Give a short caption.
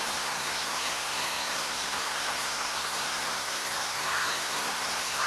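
Steady rain falling, an even hiss.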